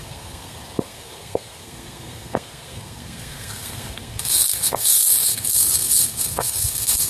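Five short, sharp clicks spaced irregularly, the loudest about two seconds in. From a little past halfway, a gusty, rustling hiss sets in.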